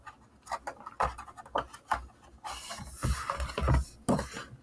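Pages of a hardcover picture book being handled and turned: faint taps and clicks, then a paper rustle as the page is turned over, about three seconds in.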